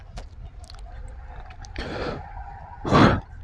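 A person chewing cheese curds, with small mouth clicks, a soft breathy exhale in the middle, then a loud sigh about three seconds in.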